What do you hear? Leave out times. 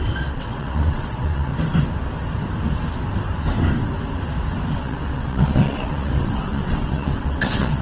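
Electric train heard from the driver's cab running along the track: a steady low rumble of wheels on rail with a few knocks.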